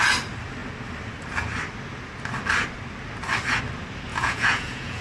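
Kitchen knife chopping a red chilli on a wooden chopping board: a string of short, irregular cuts and scrapes, the sharpest stroke just after the start.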